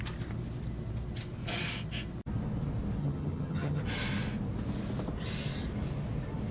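Three short, airy breaths from a person over a steady low room hum, with a brief drop-out in the sound about two seconds in.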